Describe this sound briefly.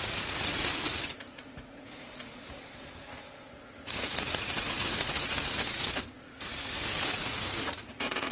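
Motorized Lego Technic snowmobile model driving under its battery-powered electric motor, its plastic gears and drive rattling and clattering.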